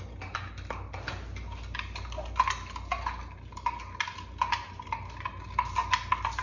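Metal spoon stirring sugar into warm water in a glass Pyrex measuring cup, clinking against the glass again and again. Through the middle part the glass rings with a steady tone as the spoon keeps tapping it.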